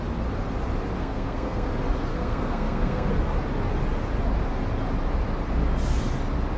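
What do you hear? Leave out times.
City street traffic: a steady low rumble of vehicles.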